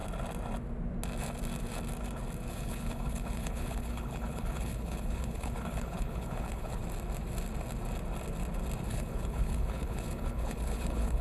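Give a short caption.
Shielded metal arc (stick) welding on a steel pipe joint: the electrode arc crackles and sizzles steadily.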